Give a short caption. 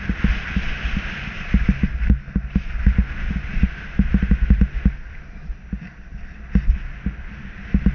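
Snowboard riding down a chopped-up snow slope: the board's base and edges hissing and scraping through the snow, louder in long swells through the turns, over frequent low thumps and rumble.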